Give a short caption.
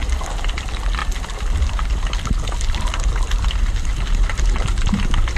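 Underwater sound.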